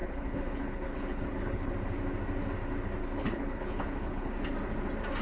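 Mercedes-Benz Citaro city bus engine idling steadily with a constant low hum, heard from behind the bus. A few short clicks come over it in the second half.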